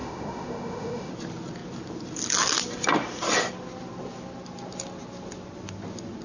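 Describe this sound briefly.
A knife scraping and rubbing against double-sided carpet tape stuck on a wooden straightedge, pressing the tape down so its pressure-sensitive adhesive grips the wood.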